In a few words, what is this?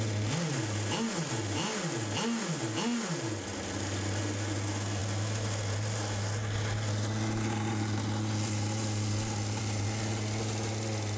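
model boat engine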